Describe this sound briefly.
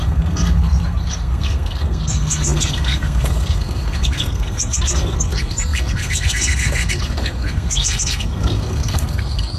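Small aviary finches chirping: scattered short, high calls and quick trills, with the flutter of wings now and then.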